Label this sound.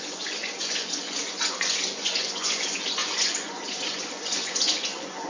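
tap water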